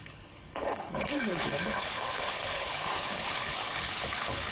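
Chopped onion tipped into hot oil in a stainless steel pan. After a knock about three-quarters of a second in, a loud sizzle starts suddenly and runs on steadily while a wooden spoon stirs the onion.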